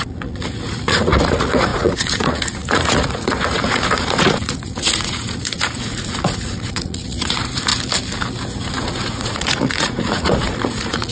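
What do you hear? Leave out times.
Blocks of dyed gym chalk being snapped, squeezed and crumbled by hand, giving a dense run of irregular crunches and crackles as they break down into powder.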